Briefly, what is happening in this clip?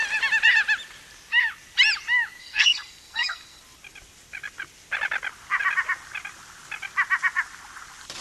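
A flock of gulls calling in flight.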